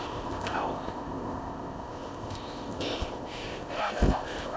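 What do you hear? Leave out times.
A person breathing hard and gasping while scrambling up a steep hillside path, with several sharp thumps and rustles close to the microphone.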